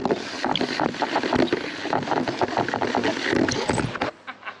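A GoPro camera sliding down a slide, its housing scraping and knocking against the slide surface, picked up loud and close by the camera's own microphone. It starts suddenly and stops abruptly about four seconds in as the camera comes to rest.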